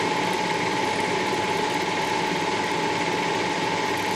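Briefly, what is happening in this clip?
Metal-working lathe running under power, with a steady mechanical whine from its drive and gears, while the single-point tool takes a pass on a 7/8-inch UNF thread.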